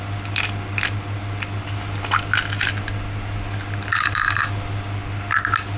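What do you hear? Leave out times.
Small hard-coated candies clicking and rattling against a plastic bottle-shaped candy container as it is handled and emptied into a palm. Scattered clicks.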